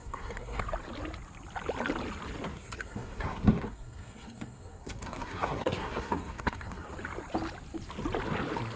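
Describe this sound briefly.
Kayak paddle strokes through the water.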